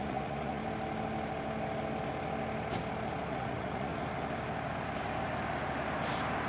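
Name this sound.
fire engine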